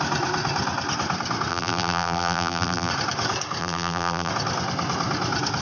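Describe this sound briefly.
Two-wheel power tiller's single-cylinder diesel engine running steadily under load as its rotary tiller works the soil.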